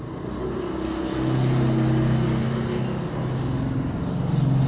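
Small motorcycle or motor scooter engine running as it approaches and passes close by, growing louder, over a steady hiss of falling rain.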